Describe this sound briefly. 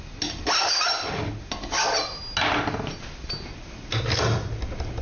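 Hand file rasping on a key blank in a string of separate strokes.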